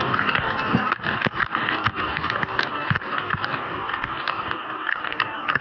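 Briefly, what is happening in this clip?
Riding noise from a Sur-Ron electric dirt bike on a rain-soaked road: a steady rush of wind and tyre spray, dotted with many sharp raindrop ticks hitting the camera.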